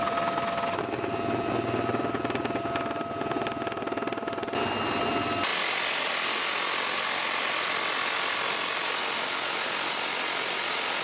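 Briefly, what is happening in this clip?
UH-1Y Venom helicopter cabin noise with a steady whine.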